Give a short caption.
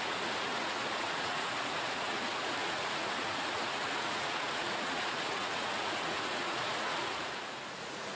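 Steady rush of falling water.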